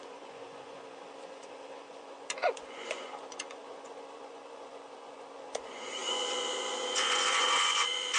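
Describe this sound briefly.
A handheld power tool cutting into a wooden workpiece.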